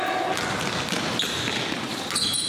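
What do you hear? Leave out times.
Basketball game in a gym: the ball bouncing on the court floor again and again, mixed with indistinct shouts and calls from players, all echoing in the hall.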